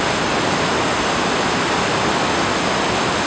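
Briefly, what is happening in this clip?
River water rushing steadily, an even noise without breaks or changes.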